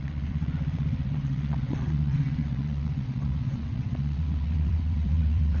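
A steady low droning rumble, like a motor running, growing louder past the middle.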